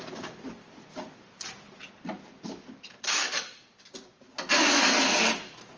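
Cardboard box flaps being folded down with light rubs and taps, then packing tape pulled off a handheld tape gun across the box seam: a short rasp about three seconds in, and a longer, louder rip lasting about a second near the end.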